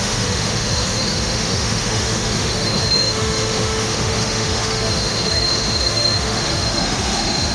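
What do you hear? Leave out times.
Claas Lexion combine harvester running under load while cutting rapeseed.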